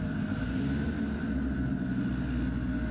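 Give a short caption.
Twin-turbocharged Dodge Viper ACR's V10 running at low speed, a steady low rumble.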